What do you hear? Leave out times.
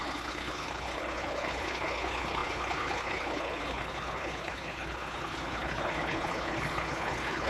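Renault Premium 450 tractor unit's diesel engine idling steadily, growing a little louder and softer as the microphone moves around the truck.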